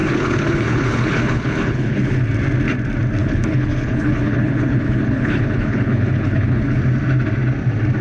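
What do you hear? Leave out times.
Engine of a 2CV-class autocross car at racing speed, heard onboard from inside the cage: a loud, steady engine drone over the rush of wind and dirt.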